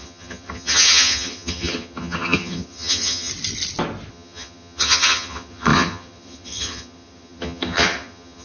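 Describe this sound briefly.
Glitter, sequins and beads being shaken out of plastic shaker containers into a glass baking dish, in a string of short rattling, pattering bursts, with a few sharp clacks of the plastic containers being handled.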